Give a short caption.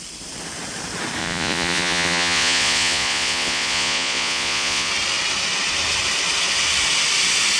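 Nico Super Sprüher firework fountain burning with a hiss.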